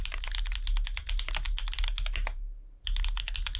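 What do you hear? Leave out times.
Fast, steady typing on a GEON F1-8X mechanical keyboard with lubed, retooled Cherry MX Black linear switches, GMK keycaps and an aluminium leaf-spring plate.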